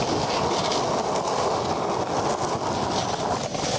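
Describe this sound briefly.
Skateboard wheels rolling over pavement and tiles, broken by sharp cracks of tail pops, board clacks and landings over several tricks.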